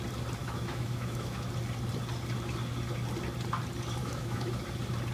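Light rain falling and dripping onto a wet concrete walkway: a faint even hiss with scattered drip ticks, one sharper tick nearly three and a half seconds in, over a steady low hum.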